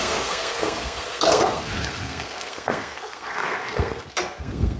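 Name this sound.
sizzling ghee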